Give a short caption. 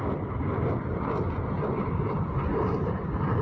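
Military fighter jet flying past, its engine roar loud and continuous.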